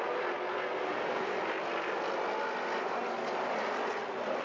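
A field of Pro Truck race trucks running hard around a paved oval, their engines blending into a loud, steady drone of overlapping engine notes.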